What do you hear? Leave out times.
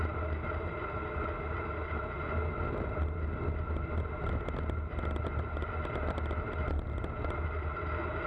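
Steady wind and road rumble on a handlebar-mounted action camera's microphone as a fixed-gear bicycle rides along a road with traffic.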